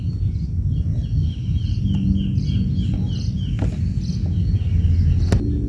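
Outdoor ambience: a rapid run of short high chirps, about five a second, over a low rumble, with two sharp clicks about four and nearly five and a half seconds in.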